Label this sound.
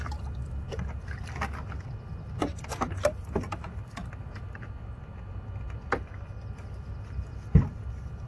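water splashing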